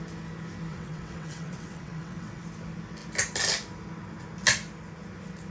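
Light clattering taps of rolled paper tubes being handled: a short cluster of taps about three seconds in and one sharp tap about four and a half seconds in, over a steady low hum.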